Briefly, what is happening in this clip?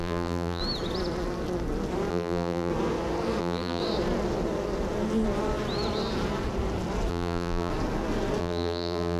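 Honey bees buzzing close to the hive entrance: many overlapping wing buzzes that rise and fall in pitch as bees fly past.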